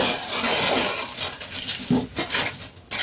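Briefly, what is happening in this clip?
Aluminium foil crinkling and rustling in irregular bursts as it is pressed and crimped around the rim of a pot.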